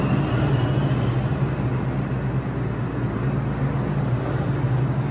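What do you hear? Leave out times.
An R142-series New York subway train on the 4 line braking to a stop at a station platform.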